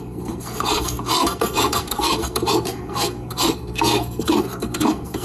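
Rancilio Rocky grinder's brass top burr collar being unscrewed by hand on its fine thread, grating and rasping in short repeated strokes, about two a second, as it is turned counterclockwise.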